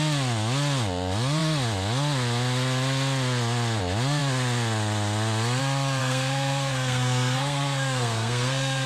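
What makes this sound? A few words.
chainsaw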